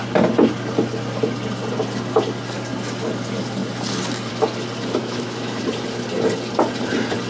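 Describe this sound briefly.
Steady water flow in a reef aquarium's sump under the tank, with a steady low hum and scattered light knocks and clicks as equipment and wires are handled inside the wooden cabinet.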